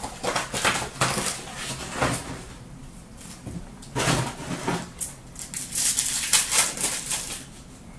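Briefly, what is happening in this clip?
Trading card packs being torn open by hand: wrappers crinkling and ripping, and cards sliding and riffling as they are pulled out and sorted.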